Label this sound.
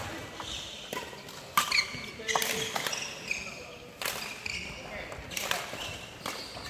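badminton shuttlecock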